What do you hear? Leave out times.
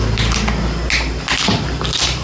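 Crisp sandwich cookie crunched and chewed close to the microphone.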